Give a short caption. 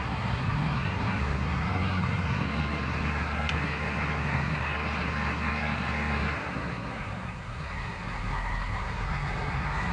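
Road traffic: vehicles going past in several waves of rushing noise, over a low, steady engine hum.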